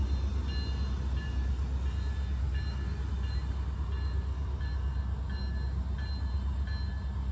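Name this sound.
crossing bell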